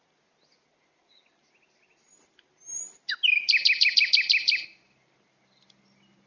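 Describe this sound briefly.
Songbirds singing.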